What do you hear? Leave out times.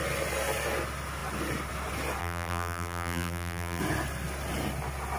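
Truck-mounted vacuum excavator running steadily while a pressure-washer wand and vacuum hose dig out a post hole: a continuous rush of suction air over the engine's hum.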